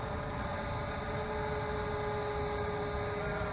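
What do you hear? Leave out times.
Small electric motors and propellers of radio-controlled aircraft, a toy quadcopter drone and a foam RC C-17 model plane, humming steadily with a few faint held tones that drift slightly in pitch, over a low rumble of wind on the microphone.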